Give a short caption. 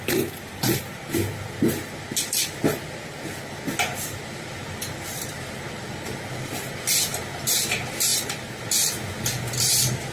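A 14 mm socket and ratchet working the oil drain plug on a Toyota Coaster's diesel engine sump, heard as a string of sharp metal clicks and knocks.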